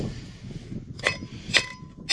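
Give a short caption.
Ball-peen hammer tapping on an AC compressor's clutch hub to loosen it from the shaft.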